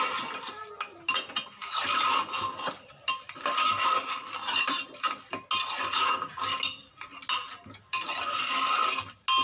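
Slotted metal spoon scraping and clinking against the inside of a metal pressure cooker as mutton trotters, tongue, onions and spices are stirred together, in repeated irregular strokes.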